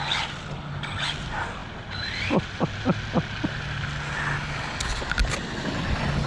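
Arrma Granite RC truck's brushless 3200 kV motor giving several short rising whines as it is driven in quick bursts. A quick run of short knocks comes near the middle, with a couple of sharp clicks later.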